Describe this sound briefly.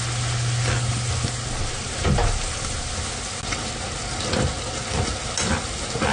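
Minari stir-frying in hot oil in a pan: a steady sizzle.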